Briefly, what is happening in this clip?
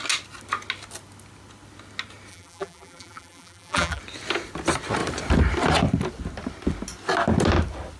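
Hard plastic parts of an Electrolux 502 upright vacuum cleaner being handled and fitted together: scattered clicks and knocks.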